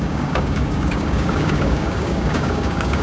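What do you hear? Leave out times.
Inside a motorhome driving along a dirt road: steady low rumble of the engine and tyres, with scattered clicks and rattles from the cabin.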